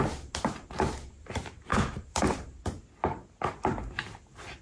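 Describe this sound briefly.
Stiletto pumps stepping and trampling through spilled white cream and a squeezed plastic tube on a hard floor.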